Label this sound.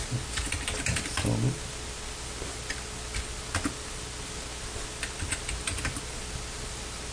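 keyboard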